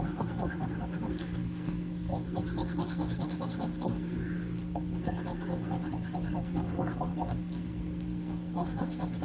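A coin scratching the coating off a scratch-off lottery ticket: faint, rapid short strokes in several spells with brief pauses between them.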